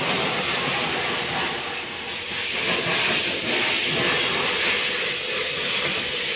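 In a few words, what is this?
hiss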